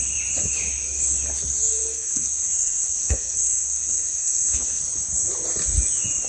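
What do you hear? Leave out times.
Steady high-pitched insect chorus in a tropical forest, with a few faint short calls and soft knocks mixed in.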